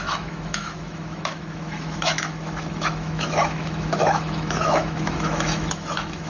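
A spatula stirring and scraping through a simmering sardine and pumpkin curry in a pan, with irregular knocks and scrapes against the pan over a steady low hum.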